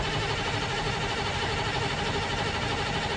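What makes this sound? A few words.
engine starter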